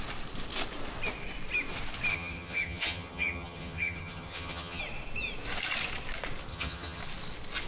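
Dry wood cracking and rustling as a dead branch is pulled down from a tree, with a sharp crack about three seconds in and a cluster of cracks near the end. A small bird repeats a short chirp about twice a second through the first part.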